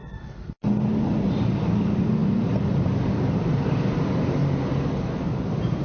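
Steady road traffic noise with a low, wavering motor-vehicle engine hum. It cuts in abruptly after a brief gap of silence about half a second in.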